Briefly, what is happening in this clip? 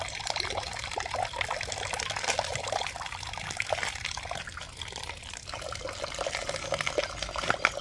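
Water trickling and splashing as leafy wild greens are washed by hand in a wok of water, with small irregular splashes and leaf rustles over a steady trickle.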